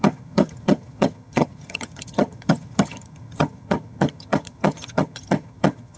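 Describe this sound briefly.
A hammer chipping thick ice crusted along the edge of an SUV's rear side window.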